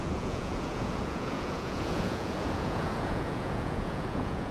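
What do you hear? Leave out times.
Ocean surf washing and foaming over a shallow rocky reef, with wind buffeting the microphone.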